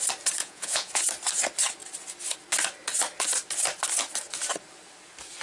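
Tarot deck being shuffled by hand: a quick run of crisp card snaps, about five a second, that stops about four and a half seconds in, followed by a few faint ticks.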